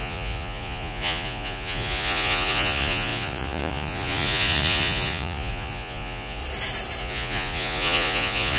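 Bullock-driven stone oil press (kal chekku) crushing groundnuts: the pestle turning round in the stone mortar with a steady grinding and creaking that swells and fades every few seconds.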